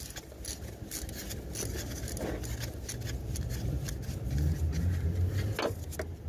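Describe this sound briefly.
Socket wrench and extension being worked on an alternator mounting bolt: irregular small metal clicks and scrapes over low handling rumble.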